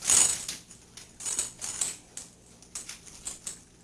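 Two greyhounds moving about on a hard floor: scattered light clicks and jingles of nails and collar tags, with a louder rustling burst just after the start.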